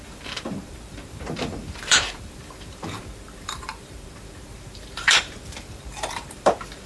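Sharp clicks and knocks of a kitchen cupboard being opened and rummaged in. There are two loud clicks about three seconds apart, a softer knock a little over a second later, and faint small knocks between them.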